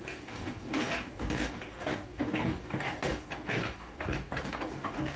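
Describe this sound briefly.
Hammer blows and metal tool clinks on a transfer case housing as it is knocked loose and split apart.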